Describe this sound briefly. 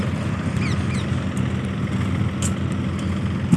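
Diesel tractor engine idling steadily, with a few bird chirps and a couple of light clicks.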